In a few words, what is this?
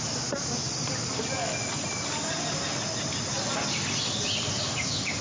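insects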